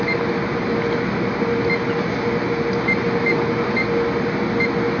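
Steady hum and hiss of running workshop machinery with one steady mid-pitched tone, and several faint, short, high beeps at uneven intervals.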